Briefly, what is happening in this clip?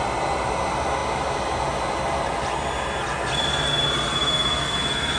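CNC router: the dust collector runs as a steady rush.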